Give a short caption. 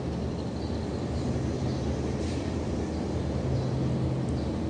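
A steady low machine hum, an even drone with no change in level, with a few faint mouth sounds of eating by hand on top.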